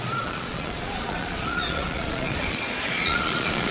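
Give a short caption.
Small birds chirping with short, quick calls over a steady outdoor background hiss.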